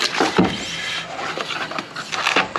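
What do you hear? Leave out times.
Cardboard product box being unpacked: scraping and rustling of card, with a quick run of sharp taps and knocks as the sleeve comes off and the inner box is opened.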